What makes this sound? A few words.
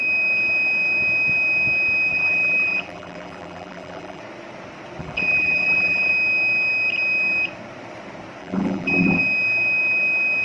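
meter buzzer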